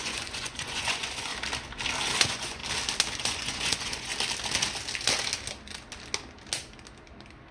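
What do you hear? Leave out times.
Poblano peppers charring directly over a gas burner flame: scattered single pops and ticks over a steady low hiss.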